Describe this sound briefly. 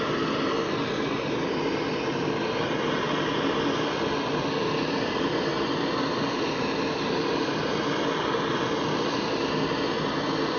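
Handheld gas torch flame hissing steadily as it heats the inner race of a classic VW Beetle swing-axle bearing, so the tight-fitting bearing can be tapped onto the axle.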